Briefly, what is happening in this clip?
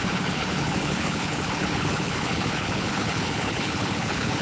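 Band sawmill running steadily, its blade cutting lengthwise through a teak log with a continuous, even machine noise.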